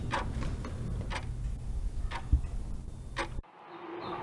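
A clock ticking about once a second over a low room hum. About three and a half seconds in it cuts off abruptly, and a faint outdoor hiss with a few short high chirps rises in its place.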